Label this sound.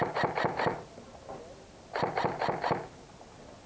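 airsoft gun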